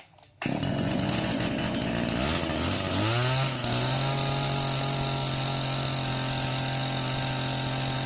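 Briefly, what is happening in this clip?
Small Mitsubishi T140 two-stroke brush-cutter engine head, 23cc, recoil-started with a few pulls.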